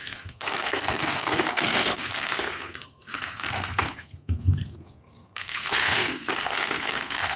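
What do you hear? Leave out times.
Plastic instant-noodle packets crinkling loudly in long rustling stretches as they are handled, opened and emptied into the pot.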